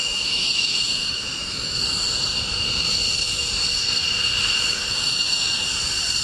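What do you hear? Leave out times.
McDonnell Douglas F-15 Eagle's twin Pratt & Whitney F100 turbofan engines running at ground idle, a steady high-pitched whine made of several tones.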